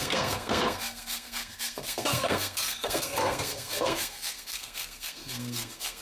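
An apple being grated on a flat metal hand grater, a quick run of rasping strokes, a few a second.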